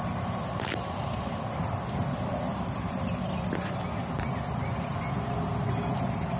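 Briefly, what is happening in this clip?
Insects trilling in one steady, high-pitched tone.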